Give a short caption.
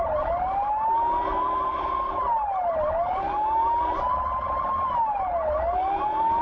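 Ambulance siren in wail mode, heard from inside the vehicle.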